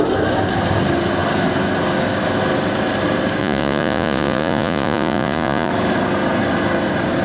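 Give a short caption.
Clausing 5914 metal lathe with hydraulic variable-speed drive being started. A few clicks of the controls come first.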